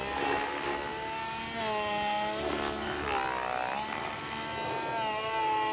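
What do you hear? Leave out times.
Radio-controlled helicopter's HWC 29cc two-stroke gasoline engine and rotor blades in flight, the engine note rising and falling as the load changes.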